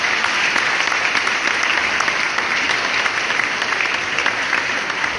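Applause: many hands clapping steadily, fading out near the end.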